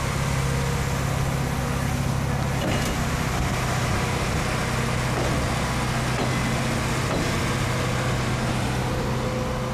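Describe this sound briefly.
Diesel engine of a road-rail shunting vehicle running steadily as it moves rolling stock along the track.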